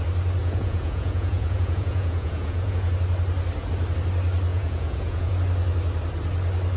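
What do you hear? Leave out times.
Ferry's engines droning low and steady under the rush of the churning propeller wake.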